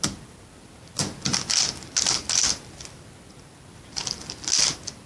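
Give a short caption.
A 3x3 speedcube being turned fast during a solve: bursts of rapid plastic clacking broken by short pauses.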